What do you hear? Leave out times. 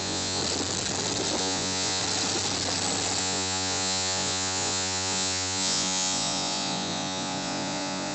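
Large diesel engines of a John Deere four-wheel-drive tractor and a combine running hard under load as the tractor pulls the combine out of mud.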